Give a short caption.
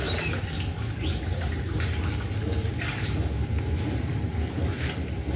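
Rain falling: a steady patter with scattered sharper drop taps.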